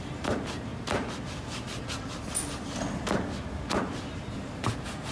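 Shoe-shine cloth snapping against a leather boot as it is buffed to a shine: six sharp pops, roughly half a second to a second and a half apart, with fainter quick strokes between them.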